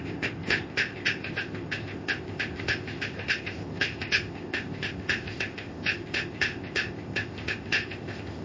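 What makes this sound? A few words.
clicks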